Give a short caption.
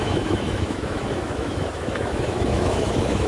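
Motor scooter riding along the road.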